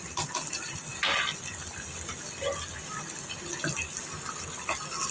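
Curry simmering in a clay pot on a gas flame with a faint bubbling, broken by a few short sharp clicks and taps, the loudest about a second in. A ladle stirs through the thick curry near the end.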